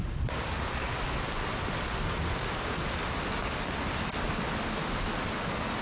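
Steady rain falling on wet pavement and a roof, an even hiss with scattered drip ticks; the hiss starts suddenly about half a second in.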